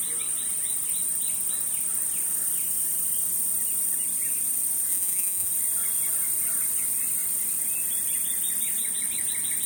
Fayette County, TX, USA - Sunday Dusk Arc: Ledbetter Ranch
Recorded at sundown from the balcony of a ranch home in Ledbetter, TX. Recorded with a Marantz PMD661 and a stereo pair of DPA 4060's.
23 June, 08:00